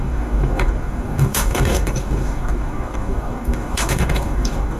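Flush cutters snipping the excess resistor leads off a freshly soldered circuit board: a scattering of sharp clicks, the two loudest about one and a half seconds in and about four seconds in.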